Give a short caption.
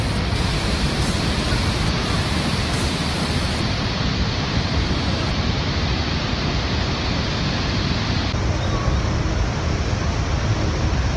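Horseshoe Falls at Niagara pouring over its brink close by: a steady, even rush of falling water, heaviest in the low end.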